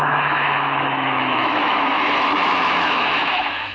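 Car engine running steadily, then switched off abruptly near the end.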